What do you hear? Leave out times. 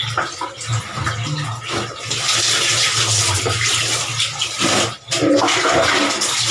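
Water splashing and pouring as laundry is washed by hand in plastic basins, with water scooped and poured from a plastic dipper.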